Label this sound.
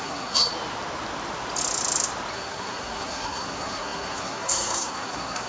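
songbird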